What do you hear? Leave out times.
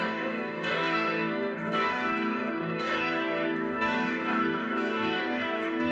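Full peal of the four church bells of St. Marien, a 1980s Catholic church, swinging and ringing together. Their strikes overlap without a break at a steady level.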